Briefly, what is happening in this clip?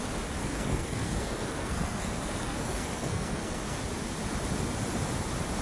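Whitewater rapids rushing loudly and steadily around a kayak as it runs down the river.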